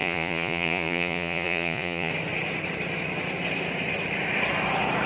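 A steady, low engine-like hum, like a motor idling, under a constant high-pitched drone, with no break.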